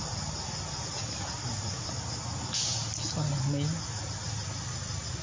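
Steady, high-pitched drone of insects, with a single sharp click about three seconds in.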